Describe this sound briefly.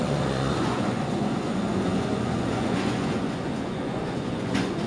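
Mercedes-Benz Citaro C2 city bus standing at a stop with its engine idling, a steady low rumble with a hum.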